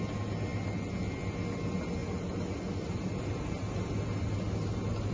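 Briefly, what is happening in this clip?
Combine harvester working in wheat with a tractor and chaser bin running alongside: a loud, steady machinery drone with a constant low hum.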